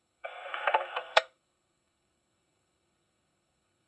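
Radio scanner on a fire-service channel letting through about a second of narrow-band, telephone-like noise and crackle from a brief transmission. It ends with a sharp squelch click, and the audio then cuts to silence as the squelch closes.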